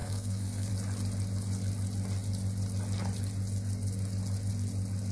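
Pork pieces simmering in water in an aluminium pot on the stove, being boiled for broth: a steady hiss of bubbling over a steady low hum.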